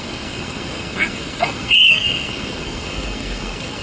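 A single short, high blast on a dog-training whistle, about two seconds in: the recall cue telling the dog to come to front. Two faint falling chirps come just before it.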